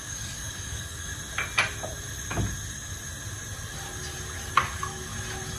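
Low steady kitchen background rumble, broken by a few light clicks and knocks of kitchen utensils as the glass bowl and spatula are handled around a wok of oil with curry powder in it.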